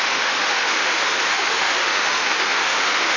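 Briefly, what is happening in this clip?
Steady heavy rain, with water streaming off a roof edge, making an even hiss that does not change.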